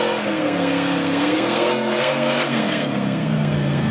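A Pontiac Firebird's engine revving up and down, then dropping to a lower steady note about three seconds in.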